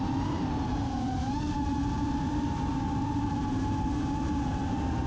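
A 5-inch FPV racing quadcopter's four brushless motors (T-Motor Velox 2306, 1950 kV, on a 6S battery) and propellers whine at a steady cruising throttle. The pitch holds nearly level, with a slight dip about a second in.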